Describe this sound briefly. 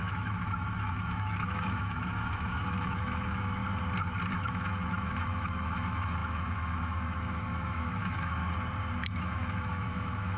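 Off-road vehicle engine running steadily under way on a trail, a loud, even low drone whose pitch drifts slightly up and down with the throttle.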